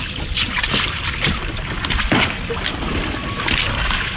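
Wind buffeting the microphone and water slapping a small fishing boat's hull: a steady low rumble with scattered short knocks and clicks.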